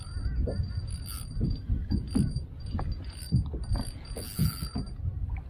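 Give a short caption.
Water slapping against a fishing kayak's plastic hull with wind, and irregular knocks and clicks from the kayak and the spinning reel while a hooked fish is being played.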